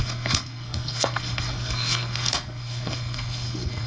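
Playing cards being handled: a hand of cards sorted and fingered, with a few sharp snaps and taps as a card is laid down on a wooden table. The clicks come about four times, the loudest about half a second in and again about two and a half seconds in.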